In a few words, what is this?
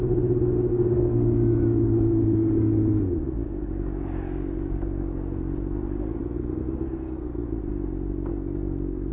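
motorcycle exhaust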